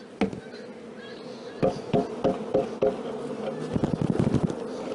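Empty wooden beehive box knocked hard again and again to shake the last honeybees out of it: one knock, then five about three a second, then a quick rattling run of knocks near the end, over the steady hum of the bees.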